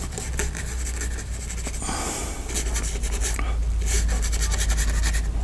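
Fan brush scrubbing and dabbing paint onto canvas over foam board, in quick runs of strokes several a second, with a steady low hum underneath.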